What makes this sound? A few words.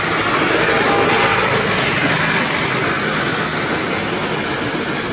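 traffic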